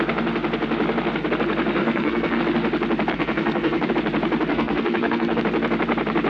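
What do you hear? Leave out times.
Helicopter rotor and engine running steadily, a fast, even chopping over a low drone.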